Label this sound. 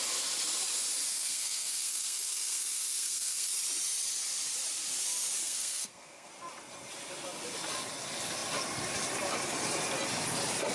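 steam locomotive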